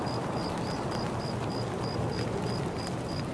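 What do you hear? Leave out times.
Steady low-level hiss of background noise, with a faint high-pitched tone pulsing at an even rate.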